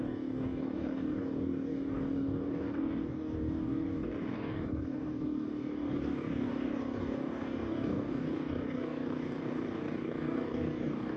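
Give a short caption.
KTM 350 EXC single-cylinder four-stroke dirt bike engine running at a fairly steady speed while being ridden, its note rising and falling slightly.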